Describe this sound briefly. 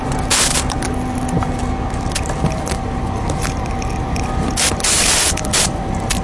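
Ratchet and metal parts being worked on a transmission cover.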